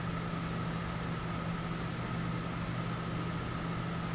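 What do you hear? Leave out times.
Steady, unchanging machine hum and hiss, with a faint high whine held throughout.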